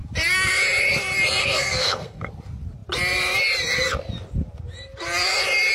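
A warthog screaming in distress as a pack of African wild dogs bites into it: three long, harsh, high squeals, the first lasting nearly two seconds and the others about a second each, with short gaps between them.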